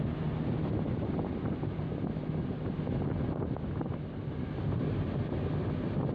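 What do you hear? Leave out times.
Engine of a rail work vehicle running steadily with a low hum as it travels along the track, with wind buffeting the microphone.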